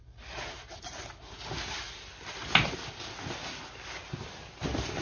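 Hockey pants' nylon shell and padding being handled and turned over: rustling and rubbing of fabric, with a sharper knock a little before three seconds in.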